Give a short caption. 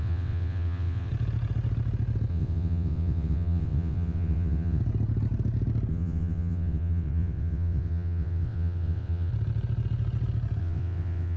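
Suzuki GSF750's inline-four engine idling steadily through an aftermarket muffler, with a strong, even low hum.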